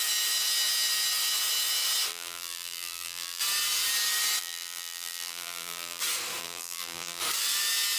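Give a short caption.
Handheld angle grinder with a yellow abrasive disc grinding the surface of a steel crankshaft: a steady motor whine under a harsh rasping hiss. The motor's pitch sags and recovers a few times as the disc bites into the metal.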